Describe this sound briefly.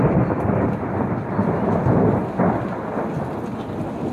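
Thunder from a lightning strike.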